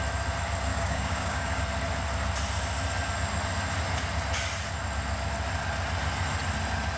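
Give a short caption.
Norfolk Southern freight train led by an EMD SD60E diesel locomotive pulling out, with a steady low rumble of engine and rolling wheels on rail.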